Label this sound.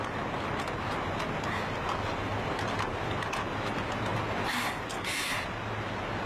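traffic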